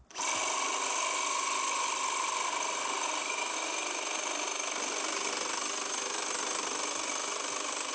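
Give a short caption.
Makita JR002G 40V cordless reciprocating saw, set to speed 2 of its five-step dial, cutting through a steel pipe: a loud, steady sawing noise of blade on metal.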